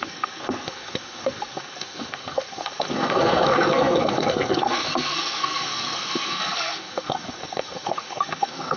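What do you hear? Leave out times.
Scuba diver breathing through a regulator underwater.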